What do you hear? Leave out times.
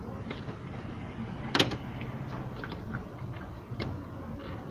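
Small plastic clicks and taps from fitting a pickup roller onto its shaft inside an HP LaserJet P3015dn laser printer and snapping its latch.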